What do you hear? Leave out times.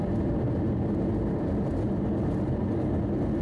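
Steady cabin noise of an Airbus A321 rolling along the runway after landing: the engines running and the rumble of the roll.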